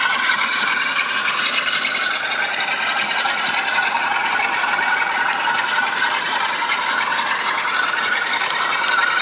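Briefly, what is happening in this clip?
Model railway train running past: the locomotive and its coaches rattle steadily over the track.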